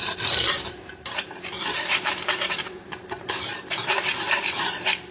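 Small wire whisk scraping and swishing through a dry mix of flour and potato starch in a stainless steel bowl, in quick, uneven strokes that work out the clumps of potato starch.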